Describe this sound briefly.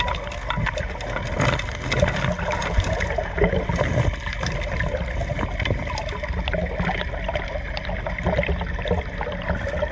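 A 4-inch suction gold dredge working a creek bed, heard underwater: a steady hum of the dredge motor carried through the water, with gravel and rocks clicking and scraping as the nozzle draws them in.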